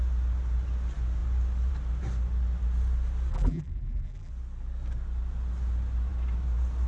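A steady low rumble, with one thump about three and a half seconds in as a car tyre is put into the car's boot.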